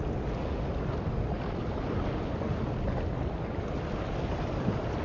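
Steady rumble of wind on the microphone over choppy water, with a boat's engine running low beneath it.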